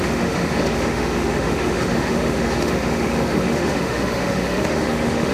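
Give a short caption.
Semi-truck diesel engines idling with a steady rumble, the sound unchanging throughout.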